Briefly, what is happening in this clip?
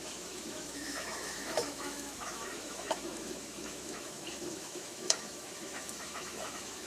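Oil sizzling faintly in a wok as sticks of food deep-fry, with a few sharp clicks.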